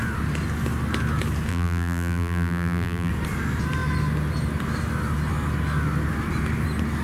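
Crows cawing repeatedly over indistinct distant voices and a steady low hum.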